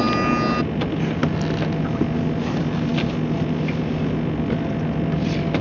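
A boat motor humming steadily at a low pitch, with a few faint clicks.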